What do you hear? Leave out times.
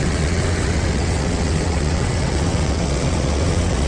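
Airbus H125 (AS350 B3 Ecureuil) helicopter in flight, heard from inside the cabin: a steady, unbroken drone of its single Arriel 2B turbine and main rotor, heaviest in the deep low end.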